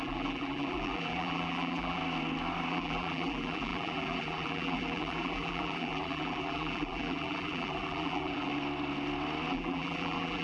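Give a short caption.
Two-stroke Sea-Doo personal watercraft engine running at speed over a rush of water spray and wind, its pitch dipping and recovering several times as the throttle eases and picks up again.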